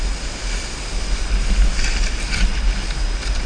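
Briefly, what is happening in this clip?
Wind buffeting a helmet action camera's microphone as a skier goes downhill.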